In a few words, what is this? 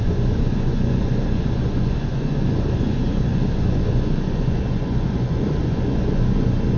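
aircraft engine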